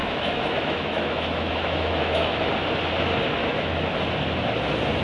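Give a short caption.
Laundromat machines running: a steady rumble and hiss with a low hum underneath.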